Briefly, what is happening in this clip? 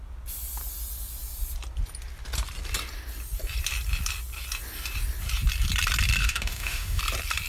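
Aerosol spray-paint can hissing in short bursts against a rough concrete wall, with many sharp clicks and rattles in between, under a constant low rumble.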